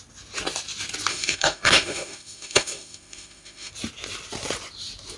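Cardboard cross-stitch floss cards being pulled apart by hand: a quick run of papery rustles and small tearing clicks, with one sharp snap just before two seconds in, then a single click and faint card handling.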